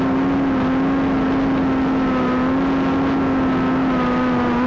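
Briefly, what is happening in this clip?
Sport motorcycle engine running at steady high revs at freeway speed, with heavy wind rush on the microphone.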